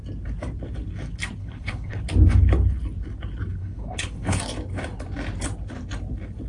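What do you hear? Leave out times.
Close-miked mouth sounds of a person chewing a mouthful of crispy fried tilapia: irregular wet smacks and small crunches.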